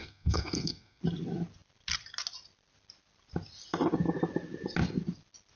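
Small plastic clicks and light rustling as a head torch's housing and circuit board are handled and taken apart by hand: a few separate clicks, with a short stretch of rustling in the second half.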